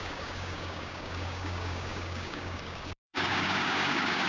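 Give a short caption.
Water rushing along the hull of a small houseboat under way, over the steady low hum of its motor.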